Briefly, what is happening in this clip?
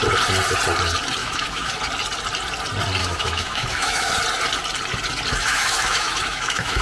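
Thick pork adobo sauce sizzling and bubbling as it reduces in a nonstick pot, stirred with a wooden spatula.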